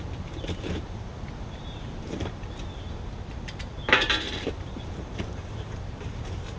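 Cardboard shipping box being opened by hand: scattered faint scrapes and rustles of the flaps, with one louder rip of cardboard about four seconds in.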